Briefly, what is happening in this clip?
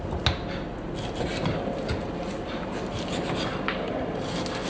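A kitchen knife slicing through a raw pork neck on an end-grain wooden cutting board, with irregular knocks of the blade and meat on the board, a few of them sharper than the rest.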